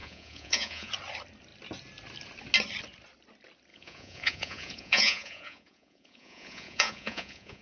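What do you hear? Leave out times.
Metal spoon stirring and scraping seasoned pork pieces for Haitian griot around a metal pot.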